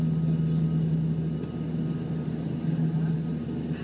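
ATR 42 twin-turboprop engines and propellers at takeoff power during the initial climb, heard inside the cabin as a loud, steady drone with a strong low hum.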